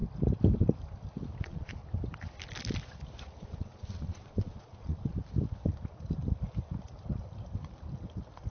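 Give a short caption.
Handheld outdoor recording.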